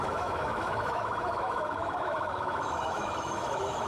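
An escort vehicle's siren sounding a fast, steady warble over the noise of a large crowd, with voices and shouts mixed in.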